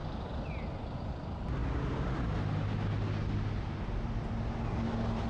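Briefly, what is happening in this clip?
Buses and traffic passing on a wet street.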